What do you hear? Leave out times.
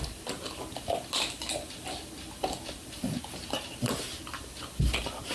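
Puppy wriggling and rolling on its back on carpet: faint, irregular soft thumps and small clicks.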